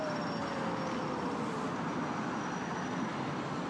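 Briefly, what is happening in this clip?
Steady city traffic noise, an even hum of passing vehicles.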